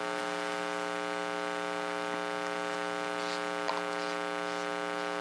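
Steady electrical mains hum in the sound system, a low even buzz with many overtones, broken once about three and a half seconds in by a single short click.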